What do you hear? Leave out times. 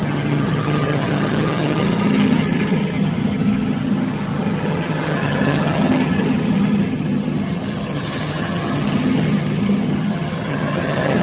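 CrossCountry Class 221 Super Voyager diesel-electric train pulling out along the platform, its underfloor diesel engines running under power and swelling as each car passes close by. A thin high whine rises in pitch as the train gathers speed.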